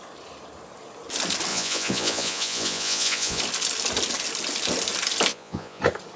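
Water running or pouring for about four seconds, starting and stopping abruptly, followed by a few knocks and a short splash near the end.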